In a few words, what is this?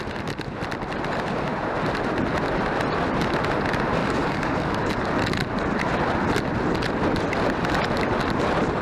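wind noise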